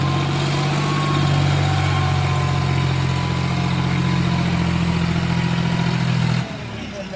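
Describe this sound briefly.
John Deere diesel tractor engine running, first at a lower steady speed.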